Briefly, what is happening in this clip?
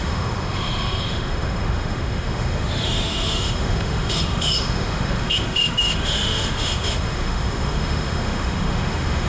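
Steady road traffic of motorbikes and cars, with short high-pitched horn honks again and again.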